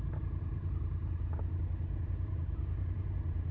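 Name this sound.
motorcycle engine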